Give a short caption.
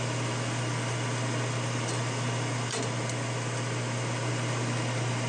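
Gas package unit's draft inducer motor running with a steady hum during the heating start-up, before ignition. A few light clicks sound over it.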